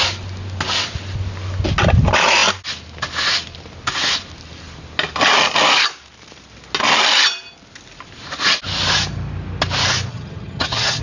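Stiff-bristle push broom sweeping a concrete slab: a dozen or so short, scratchy strokes of the bristles across the rough surface, about one a second with brief pauses between.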